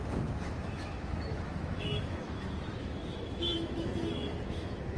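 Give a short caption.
Busy street traffic with vehicle horns honking.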